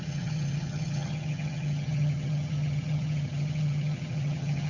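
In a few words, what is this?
excavator engine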